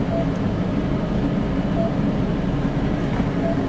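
Cardiac monitor sounding a short beep with each heartbeat, three beeps about 1.7 s apart, a slow rate of roughly 35 a minute, the slow heart rhythm that transcutaneous pacing is being set up for. A steady low rumble runs underneath.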